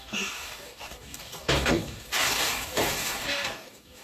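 A sharp knock about one and a half seconds in, followed by rustling and scraping, with soft, low calls from domestic geese.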